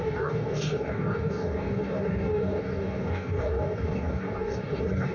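Running noise of a moving passenger train heard from inside the carriage: a steady rumble of wheels on rails with a steady low hum.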